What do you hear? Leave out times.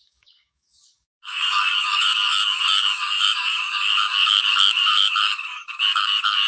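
Khiat i-mo frogs (เขียดอีโม้) calling in long bouts of rapid pulsed croaks.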